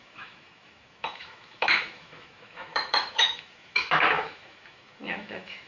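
Knife clinking and scraping against a small glass plate while cutting through a ball of stuffed polenta, then the plate knocking as it is picked up: a handful of sharp clinks, the loudest about two seconds and four seconds in.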